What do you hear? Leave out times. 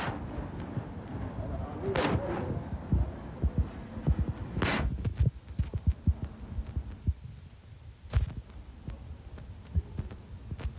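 Irregular low thumps from a handheld phone's microphone being jostled while walking.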